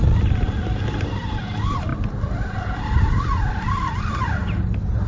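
Fishing reel's drag squealing, wavering up and down in pitch as a hooked fish pulls line off a bent trolling rod, over a low steady rumble.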